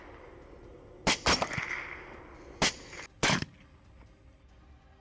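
Suppressed LWRC Six8 rifles firing a quick run of about four shots at hogs, a close pair just over a second in, then two more about three and three and a half seconds in, each followed by a rolling echo.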